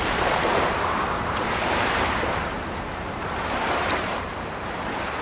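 Waves washing in, a soft rush of water that swells and falls back every second or two.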